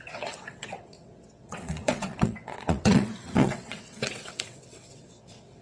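Plastic knocks and clunks as the filled water tank of a Vicks Germ Free cool mist humidifier is set down onto its base, a run of them in the middle with two firmer thumps about three seconds in.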